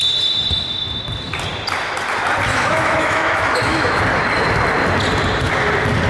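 Indoor basketball game: voices echoing through the gym and a basketball bouncing on the hardwood floor, with a steady high tone lasting about two seconds at the start and another near the end.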